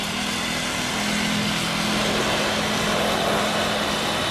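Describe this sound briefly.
Jet engines of a Boeing 787 Dreamliner airliner landing, a steady rushing drone.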